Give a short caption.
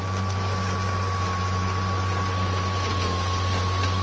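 Greenworks Pro 60V brushless 21-inch cordless lawn mower running while it is pushed through thick grass: a steady low motor drone with a thin high whine over it and the rush of the blade cutting grass.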